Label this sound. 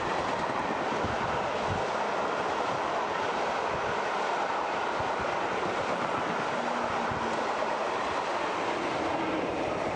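steam train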